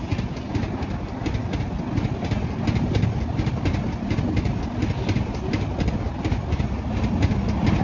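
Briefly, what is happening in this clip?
Indian Railways WAP-7 electric locomotive sounding its horn in a string of about nine short and long blasts, the pitch dropping as it goes past.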